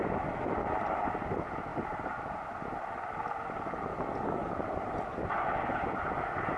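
Westland Sea King Mk41 helicopters flying past: the steady whine of their twin turboshaft engines over rotor noise. The sound turns brighter about five and a half seconds in.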